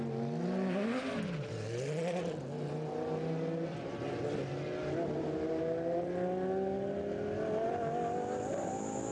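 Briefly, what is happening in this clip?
GT race car engines running in the pit lane, blipping the throttle and pulling away one after another.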